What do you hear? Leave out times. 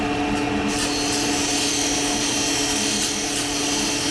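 Steel being ground on an electric grinder, shaping a wrench into a dart: a steady motor hum under a harsh scraping hiss.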